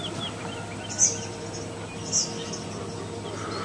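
Small birds chirping: a few faint high chirps, then two short, sharp chirps over a second apart, over a faint steady low hum.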